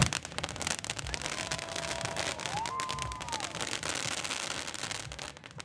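Dense, rapid crackling of pyrotechnic spark fountains, fading out near the end.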